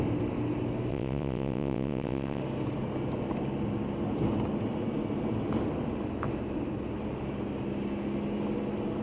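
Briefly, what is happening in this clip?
Car engine and tyre noise heard from inside a moving car on a steady drive: a low engine hum that shifts a little in pitch now and then, over a steady rush of road noise, with a few faint clicks.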